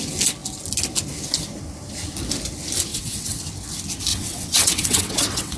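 Dry okra pods being split open by hand: faint, irregular crackling and rustling of the brittle husks, with a louder cluster of crackles about four and a half seconds in.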